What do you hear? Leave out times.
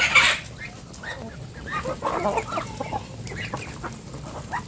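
A mixed flock of Muscovy ducks and chickens feeding together on scattered grain, with frequent short, overlapping calls and the clicks of beaks pecking the ground.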